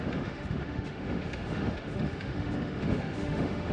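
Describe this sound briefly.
Wind buffeting the microphone in uneven gusts while moving along a road, with faint rapid ticking underneath.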